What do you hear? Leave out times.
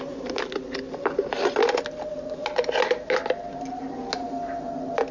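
Clicks, knocks and scrapes of goods being handled on an old film soundtrack, over a steady hum whose pitch slowly wavers.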